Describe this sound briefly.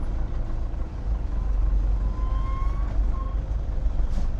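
Zetor 7011 tractor's four-cylinder diesel engine idling unevenly, heard from inside the cab, with a few light clicks and a brief squeak.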